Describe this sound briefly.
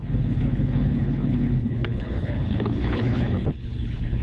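A car engine idling steadily with a low hum.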